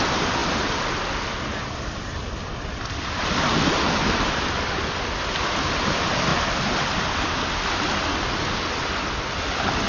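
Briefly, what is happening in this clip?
Sea waves washing onto a beach.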